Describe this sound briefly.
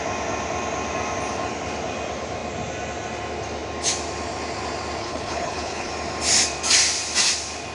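EMD-built diesel locomotive standing at idle, a steady engine drone with a low hum and a faint steady whine.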